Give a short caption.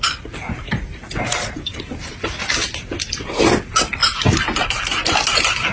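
Close-up eating sounds: slurping and sipping from a spoon, chewing, and many small clinks of a metal spoon against a glass cup.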